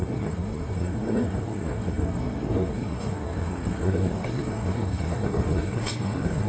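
Steady low running rumble of an electric express train, heard from inside the passenger car, with three light clinks of a metal fork against a ceramic bowl.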